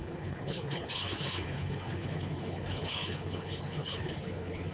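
Toyota Land Cruiser FJ40's engine running as the truck drives along towing a car, heard from inside the cab: a steady low drone, with short hissy bursts of road and cab noise now and then.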